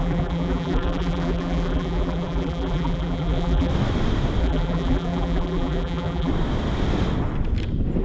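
Steady wind noise blowing over the microphone of a camera flying with a paraglider in the air. The rush thins out somewhat near the end.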